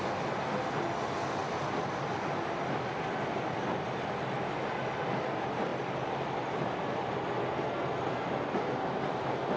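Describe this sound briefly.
A column of tracked armoured vehicles driving past, a steady, continuous din of engines and clattering tracks.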